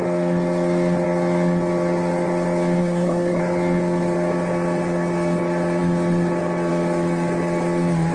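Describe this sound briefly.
Outboard motor of a small open boat running steadily at cruising speed.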